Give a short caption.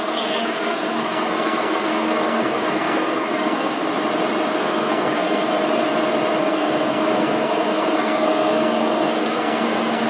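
Heavy diesel engines of an Ashok Leyland tipper truck and a Vögele asphalt paver running steadily while the truck's hydraulic hoist raises its bed to tip the load.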